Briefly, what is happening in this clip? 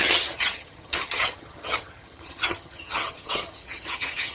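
Butcher's knife cutting and pulling through pork fat and meat as a pig's front shoulder is worked free of the carcass: an irregular series of short, faint scraping and tearing strokes.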